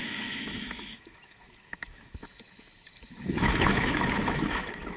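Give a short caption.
Scuba diver breathing underwater through a regulator.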